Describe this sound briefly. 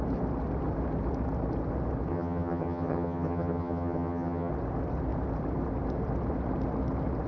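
Steady low rumble of the destroyer Shimakaze's engines as she gets under way out of the harbour.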